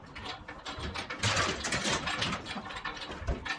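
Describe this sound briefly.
Ratchet tie-down strap being cranked tight: a run of irregular metal clicks from the ratchet.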